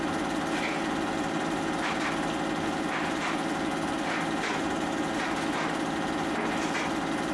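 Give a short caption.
Film projector running.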